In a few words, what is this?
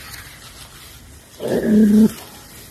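dog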